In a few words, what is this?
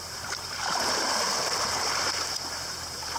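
waves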